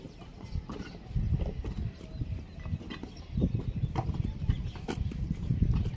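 Hands packing wet clay into a wooden brick mould and pressing it down: dull low thuds and squelching, with a few sharp knocks scattered through it.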